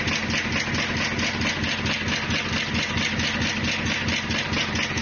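Double-blow cold heading press running at production speed, an even rhythm of heading blows about four a second (264 a minute) as it forms M5 x 25 screw blanks.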